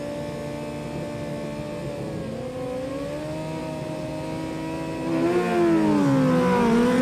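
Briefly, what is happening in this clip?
Two Suzuki GSX-R 600 inline-four sport bikes revving up and holding high revs on the drag-strip start line.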